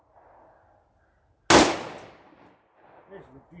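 A single 9mm pistol shot from a PSA Dagger compact, a Glock 19 clone, firing Sierra 115-grain jacketed hollow points, a little under two seconds in, with a short echo trailing off.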